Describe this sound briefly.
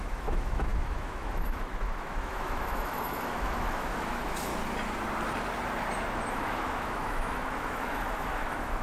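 Road and traffic noise from a car driving on a city expressway.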